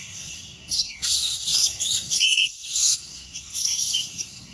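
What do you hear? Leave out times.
Steady low background noise.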